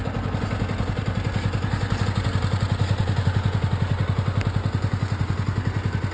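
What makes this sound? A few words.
motorcycle engine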